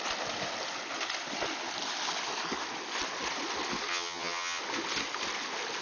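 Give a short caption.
Two swimmers racing freestyle through a pool, arms and legs slapping the water: a constant churning splash with sharper irregular slaps standing out.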